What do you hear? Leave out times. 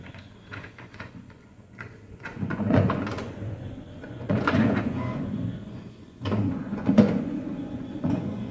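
HP Smart Tank 580 inkjet printer working through a colour test print just after its colour cartridge was unclogged.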